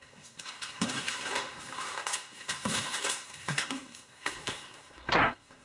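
Two people scuffling: irregular rustling, knocks and bumps, with one loud thump about five seconds in.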